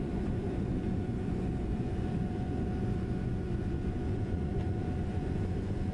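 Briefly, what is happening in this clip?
Boeing 777 cabin noise in the climb just after takeoff: a steady rush of jet engine and airflow noise, with a few steady humming engine tones over it.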